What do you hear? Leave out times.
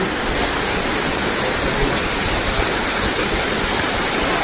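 River water flowing over a shallow stony bed, a steady rushing hiss.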